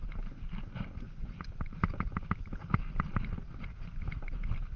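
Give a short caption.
Mountain bike riding fast over a dirt singletrack: knobby tyres rolling over the trail and the bike rattling over bumps, over a steady low wind rumble.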